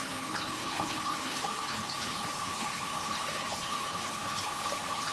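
Kitchen tap running into a sink while hands rinse and rub small plums (göyəm) in a bowl of water, a steady stream with small splashes and ticks.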